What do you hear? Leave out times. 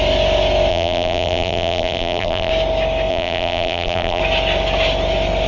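Compressed air blasting from a blow-gun nozzle onto refrigerator condenser coils to clear the dust.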